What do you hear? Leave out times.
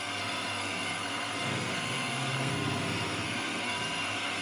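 Metal lathe running steadily at about 1,000 RPM, its motor on a variable-frequency drive turning through the gearbox with a steady whine.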